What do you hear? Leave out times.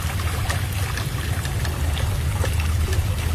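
Many small fish flipping and splashing in shallow water on a lift net as it is raised, a continuous patter of tiny splashes and trickling water over a steady low rumble.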